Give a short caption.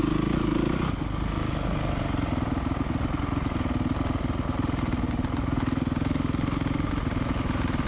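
Honda CRF250 four-stroke single-cylinder dirt bike engine running under the rider, its pitch rising and falling as the throttle is worked through the gears.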